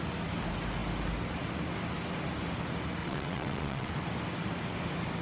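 Steady outdoor background rumble with a low steady hum underneath, and a brief deeper rumble about half a second in.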